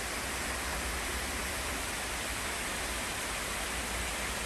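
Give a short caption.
Artificial waterfall, several streams pouring down a rock face into a pond: a steady, moderately loud rush of falling water.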